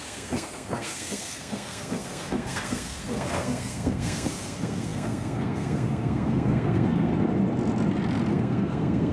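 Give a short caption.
A train at the railway: a steady loud hiss.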